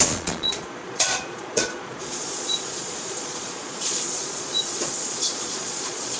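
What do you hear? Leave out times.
Kitchen handling sounds: irregular rustling, clatter and knocks as the noodles are got ready for cooking.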